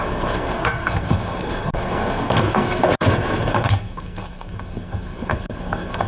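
Scattered sharp clicks and knocks of a T27 Torx screwdriver and gloved hands working the bottom screws on the metal crankcase of a Stihl TS 420 cut-off saw, loosening the screws that hold the cylinder on.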